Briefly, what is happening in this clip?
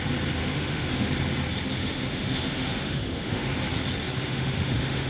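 Steady hum of a 45-tonne electric coil transfer cart's drive motor and running gear, an even hiss with a few constant low tones.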